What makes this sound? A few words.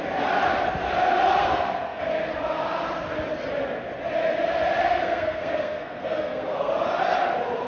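crowd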